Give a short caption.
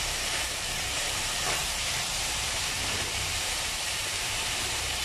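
Chopped onions sizzling steadily in hot coconut oil while being stirred with a spoon in the pan; they are being sautéed until soft.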